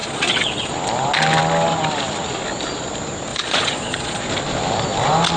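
Pruning shears snipping roselle stems, four sharp clicks a second or two apart. A farm animal calls twice in the background, each call drawn out and about a second long, over a steady high insect drone.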